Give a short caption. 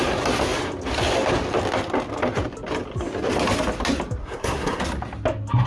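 Clear plastic blister packaging crinkling and crackling as it is handled and pulled off a statue.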